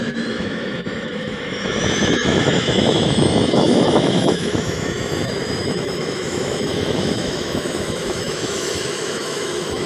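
Jet engine spooling up: a whine that climbs steadily in pitch over several seconds, with a louder rush about one and a half to three and a half seconds in, then settling into a steady high whine over a rushing roar.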